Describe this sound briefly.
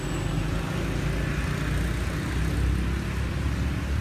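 Steady outdoor background rumble with an even hiss over it. No distinct event stands out.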